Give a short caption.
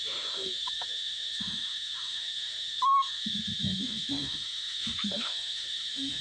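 Steady high-pitched insect drone throughout, with a few short, high animal calls on top.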